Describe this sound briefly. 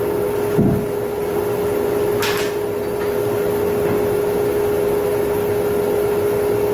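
A 2.5 hp Laguna 14BX bandsaw runs with a steady hum while its blade resaws a plum log.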